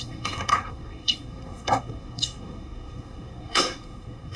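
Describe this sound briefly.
A person eating: chewing and mouth sounds, with scattered light clicks of a spoon and fork against a plate and foil tray.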